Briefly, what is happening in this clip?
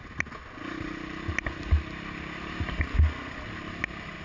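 Off-road vehicle's engine running and revving up and down as it rides a rough dirt trail, with frequent loud low thumps as the machine and its mounted camera are jolted over bumps.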